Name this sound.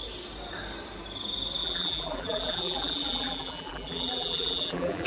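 insect trill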